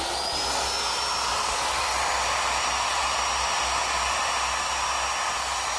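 Magnetic-base drill starting with a quick rising whine, then running steadily with a high whine over loud hiss as it is fed into the truck frame.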